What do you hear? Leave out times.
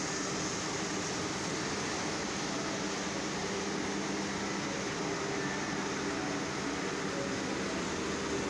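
Irizar i6 coach's diesel engine running at a steady idle, an even hum with no revving.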